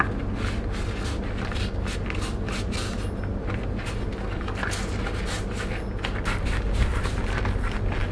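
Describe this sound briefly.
A microfibre cloth wiping a wet axe head in rubber-gloved hands: faint, irregular scratchy rubbing and rustling strokes.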